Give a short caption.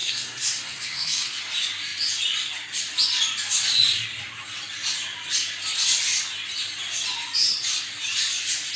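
Many budgerigars chattering together, a dense run of short overlapping chirps and squawks with no pauses. This is the flock chatter used to bring budgies into breeding condition.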